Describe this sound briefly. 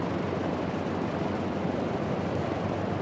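Lockheed P-38F Lightning's two liquid-cooled Allison V-1710 V-12 engines running steadily during a ground run.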